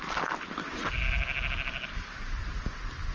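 A sheep bleating faintly: one wavering bleat about a second in, lasting about a second.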